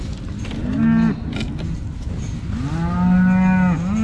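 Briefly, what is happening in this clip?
Cattle mooing.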